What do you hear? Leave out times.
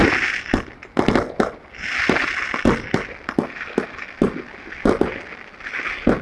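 Fireworks going off.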